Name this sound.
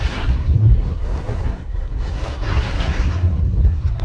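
skiing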